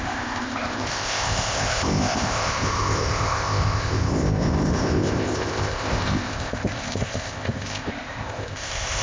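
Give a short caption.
Old Volvo BM wheel loader's diesel engine running as it pushes snow into a pile with its front bucket, its note rising and easing off several times as it works, backs away and comes back.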